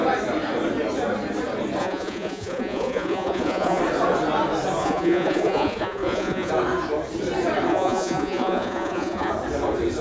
wien xvi - weinhaus sittl zum goldenen pelikan
weinhaus sittl zum goldenen pelikan